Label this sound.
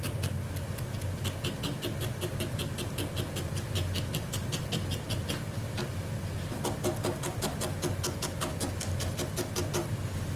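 felting needle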